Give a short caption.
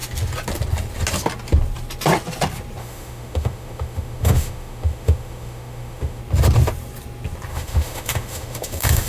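Hands handling foil trading-card packs and cardboard hobby boxes on a table: scattered taps, knocks and rustles at irregular moments, over a steady low hum.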